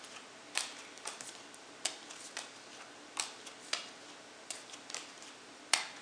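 Playing cards being dealt one at a time onto a hard stone tabletop, each card landing with a sharp snap. There are about a dozen snaps, roughly two a second.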